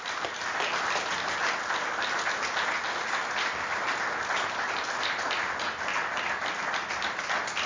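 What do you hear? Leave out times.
Audience applauding.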